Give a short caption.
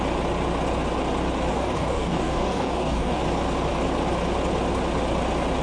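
Heavy diesel truck engines running at low revs, a steady drone that does not change in pitch or loudness.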